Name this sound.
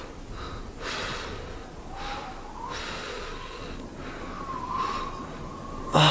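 breathing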